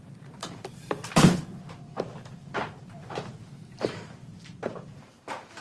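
A string of sharp knocks and thumps, roughly one every half-second to second, the loudest nearly one and a half seconds in, over a low steady hum that stops shortly before the end.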